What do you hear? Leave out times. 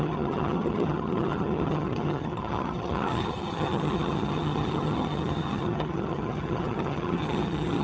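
Wind rushing over a handlebar-mounted action camera's microphone on a road bike at race speed, with tyre and road noise underneath. A high, steady whine comes and goes a few times.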